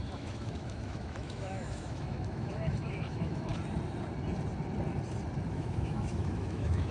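Berlin tram rolling past close by, a low rumble that slowly grows louder, with the voices of passers-by in the background.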